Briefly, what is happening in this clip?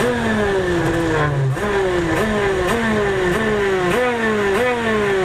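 KZ shifter kart's 125cc two-stroke engine at racing speed.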